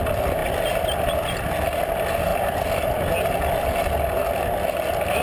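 Steady wind rushing over the microphone of a camera mounted on a moving bicycle, with a continuous low road rumble from the ride.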